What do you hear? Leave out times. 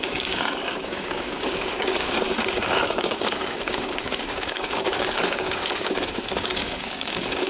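Mountain bike riding over a rough dirt trail: a steady rushing noise of tyres on the ground, with frequent rattles and knocks from the bike throughout.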